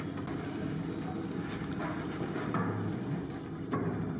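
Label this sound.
water pouring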